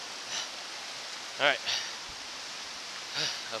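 Steady rushing of a creek, heard as an even hiss under a few spoken words.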